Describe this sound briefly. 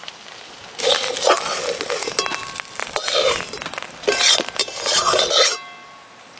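Stainless-steel plates and utensils clattering and clinking.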